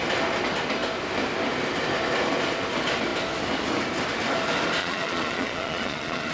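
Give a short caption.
Seibu 2000 series electric train passing over a level crossing.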